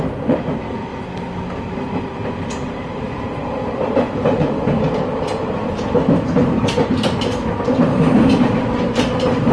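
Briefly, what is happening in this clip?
JR 185 series electric train heard from the deck of a motor car: the traction motor whine rises steadily in pitch as the train picks up speed.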